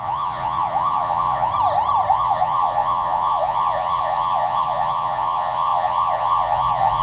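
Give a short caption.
Ambulance siren sounding a fast yelp.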